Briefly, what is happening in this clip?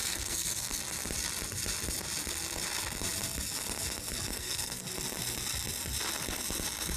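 Stick (shielded metal arc) welding arc burning a 7018 electrode across a steel plate: a steady, even crackle and sizzle full of tiny pops, from a rod held at a short arc length.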